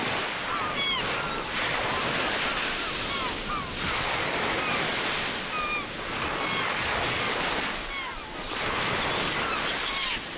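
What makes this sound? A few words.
ocean surf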